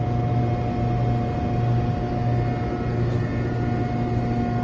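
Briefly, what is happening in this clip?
Cincinnati press brake running under power: a steady machine hum with a constant tone, and a few faint clicks.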